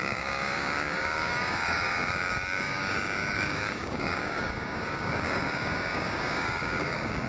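Suzuki AX100 two-stroke single-cylinder engine running as the motorcycle rides along a gravel road, with heavy wind and road rumble on the handlebar-mounted microphone. The engine note drops slightly at the very start, then holds steady.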